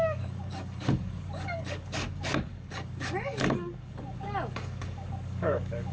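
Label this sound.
cordless drill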